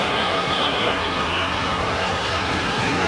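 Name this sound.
train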